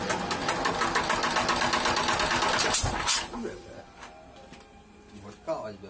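Small single-cylinder diesel engine of a generator set running with a fast, even knocking beat that grows louder, then a loud sharp bang about two and a half seconds in, after which the engine sound falls away sharply. The engine has a suspected gasket problem.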